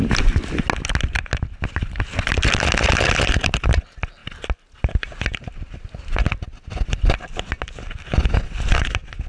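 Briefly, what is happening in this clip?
Pool water sloshing and gurgling around a camera strapped to a swimming dog, with rapid, uneven knocks as the dog paddles and the camera dips in and out of the surface.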